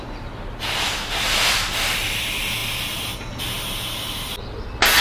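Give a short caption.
Compressed air hissing through a trigger inflator gun with a dial pressure gauge into a bicycle tyre's inner tube, in several bursts.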